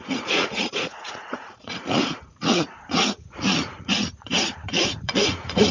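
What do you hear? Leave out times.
Flat farrier's rasp filing a horse's hoof.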